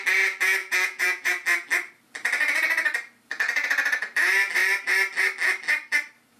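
Hen House double-reed duck call blown in a series of raspy hen duck quacks: a quick run of about a dozen short quacks coming closer together, a longer drawn-out quack, then another run of quacks.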